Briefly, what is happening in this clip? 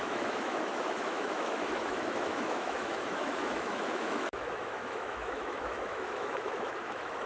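Shallow river running over stones.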